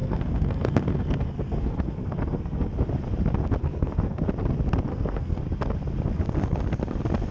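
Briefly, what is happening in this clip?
Harley-Davidson Sportster V-twin engine running as the motorcycle rides along, with heavy wind buffeting on a helmet-mounted microphone.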